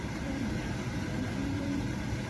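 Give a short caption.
A metal ladle stirring a large pan of thick, creamy chicken macaroni soup.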